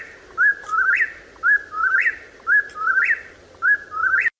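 Whip-poor-will singing its whistled three-note call over and over, about once a second, each call ending on a rising note. It cuts off abruptly near the end.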